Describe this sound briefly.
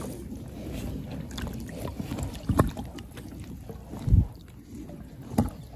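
Water sloshing and splashing around a rubber inner-tube float as it moves through flooded reeds, with scattered knocks and rubbing sounds.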